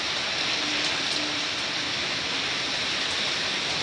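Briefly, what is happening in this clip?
Torrential rain pouring onto flat concrete rooftops standing in water: a dense, steady hiss of downpour.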